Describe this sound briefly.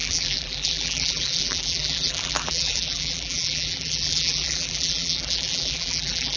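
Dawn chorus: many small birds chirping and twittering continuously, their calls overlapping into a dense high-pitched chatter. A steady low hum runs underneath, with an occasional faint click.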